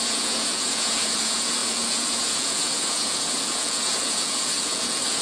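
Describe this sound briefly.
LHWS-1000 sawdust hammer crusher running with its discharge fans and cyclones: a loud steady hiss of blown air and milled wood over a steady motor hum.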